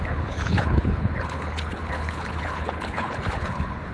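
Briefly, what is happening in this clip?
A hooked trout splashing and thrashing at the surface of a pond, in irregular sharp splashes over a steady wind rumble on the microphone.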